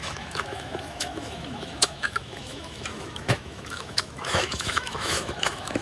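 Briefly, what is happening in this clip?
Close-up eating: chewing with sharp clicks and taps of chopsticks.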